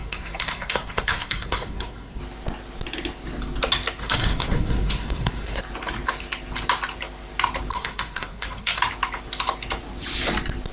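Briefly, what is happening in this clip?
Typing on a computer keyboard: irregular runs of keystrokes broken by short pauses, with a few sharper single clicks among them.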